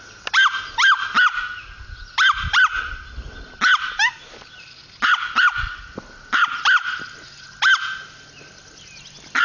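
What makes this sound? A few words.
dog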